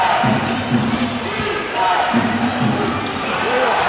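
A basketball being dribbled on a hardwood arena floor, with low voices carrying through the hall.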